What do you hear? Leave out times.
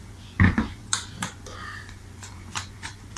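Yeast-and-water mixture poured from a plastic bottle into a 5-litre plastic jerrycan onto set gel, in two spells of splashing pour.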